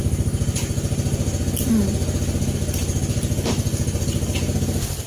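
Motorcycle engine idling steadily while being warmed up, then dying away about five seconds in. A few sharp clicks sound over it.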